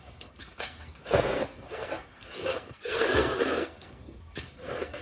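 Thick instant noodles being slurped off chopsticks: a few loud slurps, the longest about three seconds in, with quieter chewing between.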